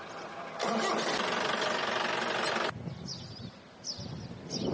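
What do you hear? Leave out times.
Engine running close by.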